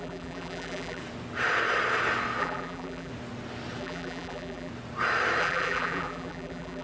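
A woman breathing hard while holding a plank position: two long, audible breaths about three and a half seconds apart, each starting sharply and tailing off.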